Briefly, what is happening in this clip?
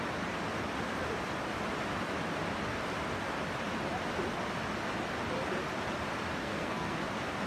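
Steady rushing of the river and waterfall water in the gorge, an even roar with no breaks.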